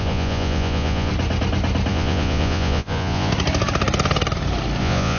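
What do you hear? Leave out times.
Small tractor diesel engines running hard.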